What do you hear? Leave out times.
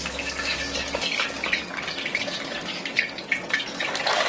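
Chicken wings deep-frying in a wok of hot canola oil.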